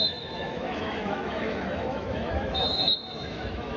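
Steady crowd chatter in a school gymnasium, cut through by two short, shrill referee's whistle blasts: a quick one just after the start and a longer one about three seconds in.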